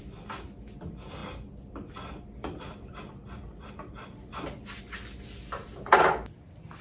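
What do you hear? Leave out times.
Kirschen (Two Cherries) 10-inch curved drawknife taking shavings off wood: a long run of short, irregular scraping pull strokes.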